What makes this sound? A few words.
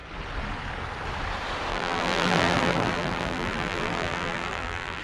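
waves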